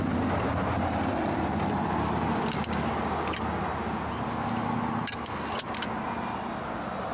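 A car's engine running steadily with a low hum. A few sharp clicks come about three seconds in and again around five to six seconds in, as a hand handles the car's plastic interior trim.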